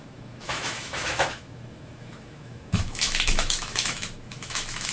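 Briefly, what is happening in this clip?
Foil wrapper of an Obsidian Soccer trading-card pack crinkling in irregular bursts as it is torn open and peeled off the cards by hand.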